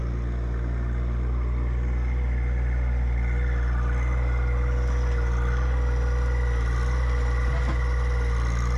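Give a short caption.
A John Deere sub-compact tractor's diesel engine running steadily while it works, carrying a log on its front-loader pallet forks.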